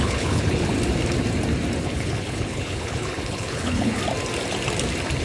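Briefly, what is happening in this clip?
Steady heavy rain falling on a tile roof.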